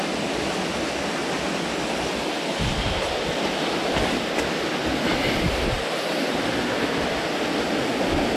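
Steady rushing of a spring-fed cave stream running under and among boulders, with a few low bumps from about two seconds in.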